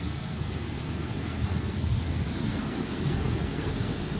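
Steady low rumble of wind buffeting the microphone, an even noise with no distinct calls.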